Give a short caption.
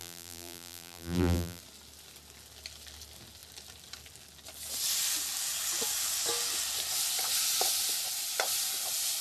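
A metal ladle scrapes and stirs fish frying in a kadhai.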